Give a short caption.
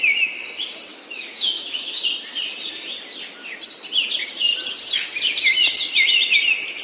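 Birdsong.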